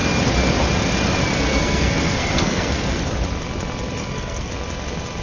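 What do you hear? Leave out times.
Steady engine-like rumble.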